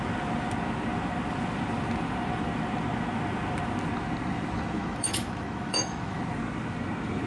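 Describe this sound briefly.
Macaroni boiling hard in water in a pan on a gas burner: a steady bubbling rumble.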